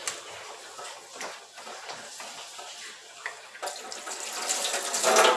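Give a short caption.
Water running from a kitchen tap and splashing in a steel sink while hands work pieces of chicken in a plastic bowl, with frequent small knocks and clatter.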